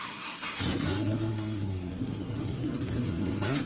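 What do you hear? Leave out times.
Mazda RX-7 (FC) 13B rotary engine running and being revved while the car sits stationary.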